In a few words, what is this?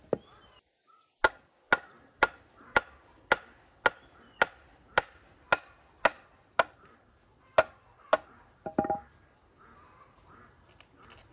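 chopping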